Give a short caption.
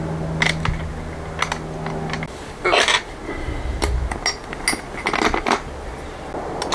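Light scattered clicks and taps of a folding e-bike's saddle and seatpost clamp being handled and adjusted.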